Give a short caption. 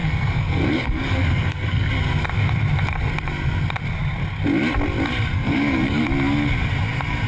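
KTM motocross bike engine revving hard and backing off again and again as the rider works the throttle around the track and over jumps.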